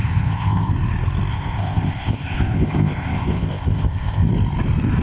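Tractor engine running steadily with a dense low rumble as the tractor pushes its front blade through brush and roots.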